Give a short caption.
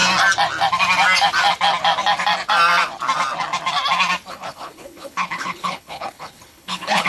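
A flock of domestic African and Toulouse geese honking and calling over one another almost without pause.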